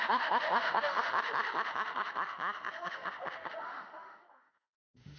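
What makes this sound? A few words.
laughter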